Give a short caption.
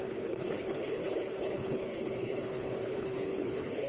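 Electric forge blower running steadily, a constant hum over a rushing of air.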